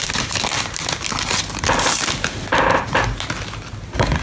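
Clear plastic cellophane sleeve crinkling as it is opened and pulled off a pack of cards, in irregular rustles that die down in the last second.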